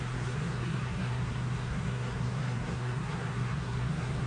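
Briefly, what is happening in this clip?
Stadler GTW diesel multiple unit idling while standing at a platform: a steady low engine hum.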